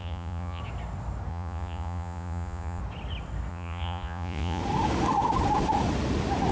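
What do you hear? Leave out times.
Field recording of birds: short chirps over a low rumble and a thin high steady tone that stops and starts.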